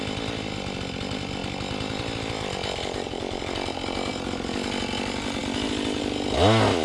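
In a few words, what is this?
chainsaw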